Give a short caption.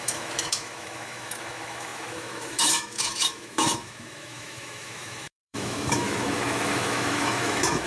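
A metal wok lid and a ceramic plate clink and clank as they are handled.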